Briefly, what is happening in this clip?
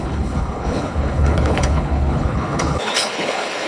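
Light metallic clinks and knocks of a cut aluminium tube being handled and repositioned on the bed of a mitre saw.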